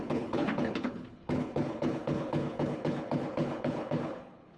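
A hammer tapping on a lawnmower's welded steel pipe handle in quick strikes, about four a second, each with a short metallic ring. The tapping breaks off briefly a little over a second in and stops about four seconds in.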